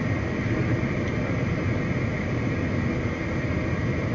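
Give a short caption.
Steady cockpit noise of a CRJ 700 regional jet in flight on approach: an even rush of airflow and engine noise, unchanging in level.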